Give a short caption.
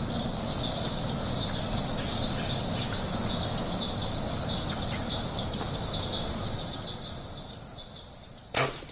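Steady trilling of crickets and insects fades away.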